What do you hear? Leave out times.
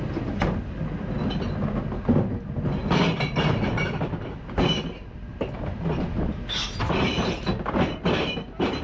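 Glass bottles and jars crashing and clattering as household glass bins are tipped into the hopper of a Dennis Eagle Elite refuse truck, with repeated knocks from the bins and lift. The truck's engine hums steadily underneath.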